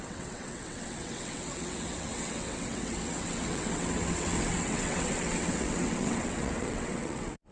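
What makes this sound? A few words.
traffic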